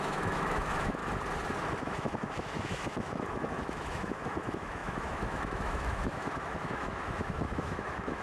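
A Subaru heard from inside the cabin while it drives, with a steady engine and road rumble and frequent short knocks and rattles from the car body.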